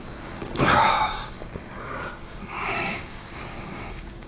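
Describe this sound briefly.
A man snoring in his sleep.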